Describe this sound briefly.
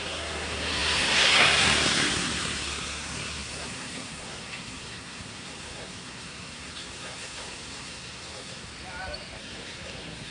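A road vehicle passing by.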